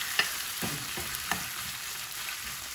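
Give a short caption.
Raw chicken drumsticks and thighs sizzling in hot butter and garlic in a frying pan: the sizzle is loudest just after the chicken goes in and slowly dies down as the pan cools under the meat. A few sharp clicks and knocks as the pieces are moved about in the pan.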